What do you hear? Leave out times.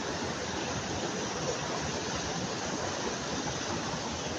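Mountain stream rushing white over rocks in a steady roar of water.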